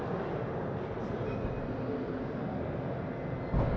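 Steady low rumbling background noise of a large indoor hall, with a single thump near the end.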